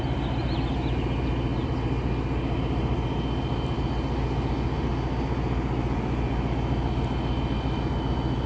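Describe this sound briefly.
Siemens Charger SC-44 diesel-electric passenger locomotive running at a station.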